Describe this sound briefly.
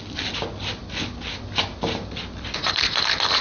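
A wooden spoon stirs corn, bread cubes and mayonnaise in a wooden bowl.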